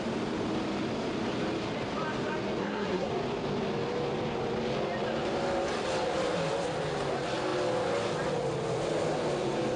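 A pack of winged sprint cars racing on a dirt oval, several methanol-fuelled V8 engines at high revs together. The engine pitch wavers up and down continuously as the cars lift and power through the corners.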